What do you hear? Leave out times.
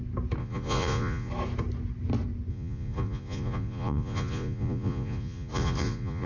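Small round LEGO plastic tiles being pressed onto the studs of a mosaic baseplate: irregular sharp plastic clicks, a few at a time, with light clatter of loose pieces being picked up.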